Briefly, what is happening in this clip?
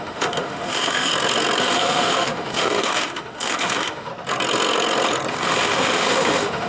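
A wood lathe spinning a square wood blank while a straight-blade chisel cuts into it, making a scraping hiss.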